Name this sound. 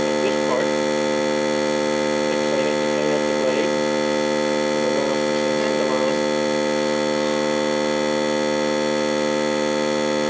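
hum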